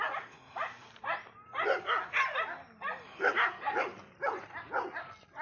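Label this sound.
dog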